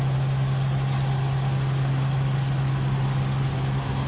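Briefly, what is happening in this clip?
Peterbilt semi truck's diesel engine idling with a steady low hum, with a few light knocks now and then.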